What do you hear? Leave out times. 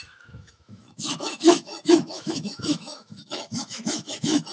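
Farrier's hoof rasp filing a horse's hoof wall in quick back-and-forth strokes, shaping the perimeter of the hoof.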